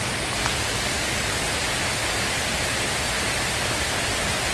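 Waterfall rushing steadily, with one light tick about half a second in.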